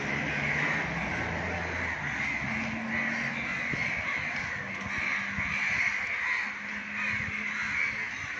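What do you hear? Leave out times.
A continuous chorus of birds calling, shrill and unbroken.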